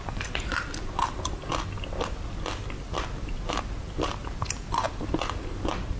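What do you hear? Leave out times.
Close-miked biting and chewing of a frozen slab of passion fruit pulp and seeds.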